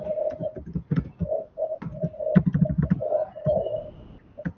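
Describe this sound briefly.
Typing on a computer keyboard: an irregular run of key clicks with brief pauses now and then.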